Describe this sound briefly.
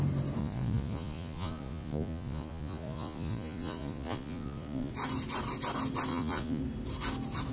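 Pencil scratching on sketchbook paper, faint.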